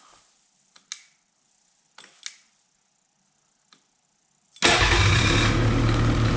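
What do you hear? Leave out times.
A few light clicks.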